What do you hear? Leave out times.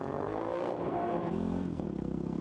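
Dirt bike engine heard from the rider's seat, revving up and easing off over and over as it rides.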